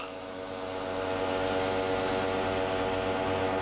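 Motoyama 135-bar high-pressure washer running with the trigger held. The pump motor hums steadily under load while the water jet hisses out of the lance, swelling a little over the first second.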